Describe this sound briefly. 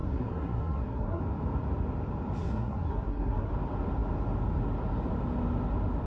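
Steady hum of road traffic heard from high above the streets, cars and buses passing without a break.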